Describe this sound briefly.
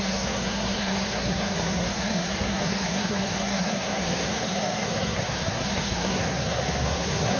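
Old flatbed semi truck's diesel engine running at low speed as the truck rolls slowly across a gravel yard.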